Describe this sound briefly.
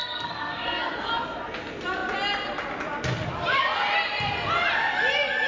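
Volleyball rally in a gym: repeated ball strikes and thuds on the court, with players' calls and spectators' shouts echoing in the hall.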